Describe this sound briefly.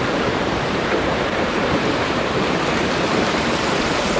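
Rushing water of a mountain stream, a steady even rush with no breaks.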